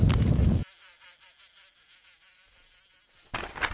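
Roaring, crackling fire with a heavy low rumble, cutting off suddenly about a second in. A faint buzzing follows, and a brief loud rush of noise comes near the end.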